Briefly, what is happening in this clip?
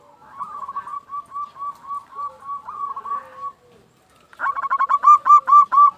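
Zebra dove (perkutut) singing.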